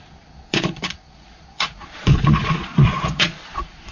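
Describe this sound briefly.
Scattered clicks and taps of small metal screws and hard plastic parts being picked out of a parts box and handled.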